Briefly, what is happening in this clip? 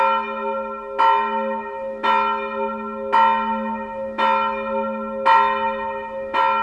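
A single swinging church bell tuned to A-sharp (Ais1) is rung alone.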